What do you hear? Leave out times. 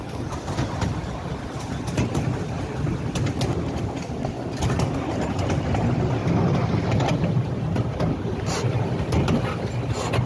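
Ride-on miniature railway train running along the track, heard from an open passenger car: a steady low rumble of wheels on rail, with irregular clicks and knocks throughout.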